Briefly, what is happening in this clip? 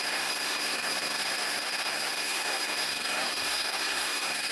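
Large Eurochippers truck-mounted wood chipper running steadily at working speed: a loud, even noise with a constant high whine.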